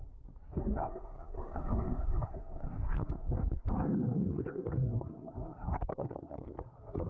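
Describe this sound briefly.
Swimming-pool water splashing and gurgling as people move about in it just after jumping in, muffled, with irregular knocks and bubbling.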